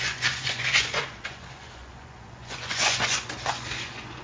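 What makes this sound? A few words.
handling noise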